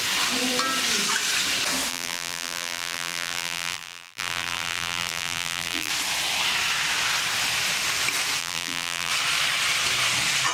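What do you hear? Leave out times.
Chicken pieces sizzling as they fry in a pan of spiced onion masala, a steady frying hiss.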